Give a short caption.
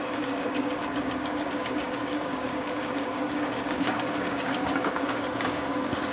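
Lexmark MS510 laser printer printing a demo page: its feed motor and rollers start up at once and run steadily with a low hum and faint clicking as the sheet feeds through and is ejected.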